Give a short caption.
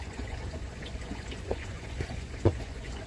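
Koi pond water trickling steadily, with a low rumble underneath and a few faint knocks.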